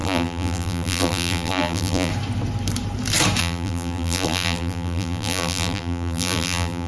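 Sharp knocks of kitchen utensils during food preparation, about ten of them at uneven intervals half a second to a second apart, over a low steady hum.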